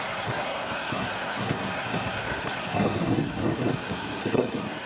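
Renault Master van's diesel engine idling steadily, with wind buffeting the microphone in uneven low rumbles in the second half.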